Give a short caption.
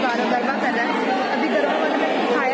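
Many people chattering at once: a steady hubbub of overlapping voices.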